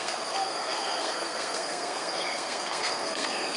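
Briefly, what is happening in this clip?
Insects chirring in a steady high drone over an even background hiss.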